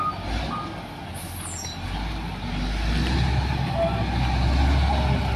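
Motor grader's diesel engine running, a low rumble that grows louder about two seconds in.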